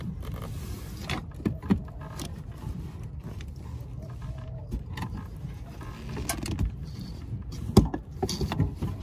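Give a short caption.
Handling noise of a hand working side cutters in among engine-bay wiring and plastic conduit.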